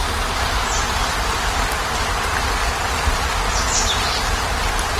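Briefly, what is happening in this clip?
Steady rain falling, an even hiss with a low rumble beneath.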